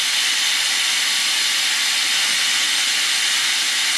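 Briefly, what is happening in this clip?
Electric high-speed dental handpiece running at about 200,000 rpm with a 330 carbide bur and water spray, cutting out the old composite filling of an upper first molar.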